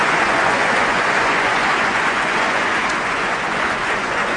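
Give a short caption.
Snooker audience applauding, the clapping slowly dying away.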